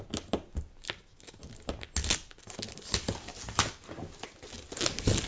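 Plastic shrink-wrap on a large cardboard game box crinkling and tearing under the hands as it is worked off, in a rapid, irregular run of crackles.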